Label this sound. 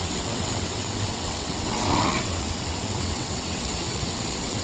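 river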